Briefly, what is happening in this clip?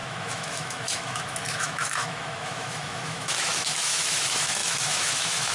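Kitchen cooking sounds: utensils clicking and knocking against cookware and dishes in short clusters.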